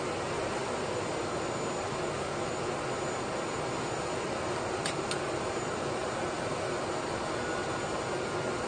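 ATR 72-600's turboprop engines running steadily: an even rushing noise with a faint high-pitched whine. Two short clicks come a quarter-second apart about four and a half seconds in.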